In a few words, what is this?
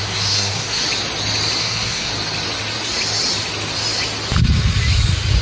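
insect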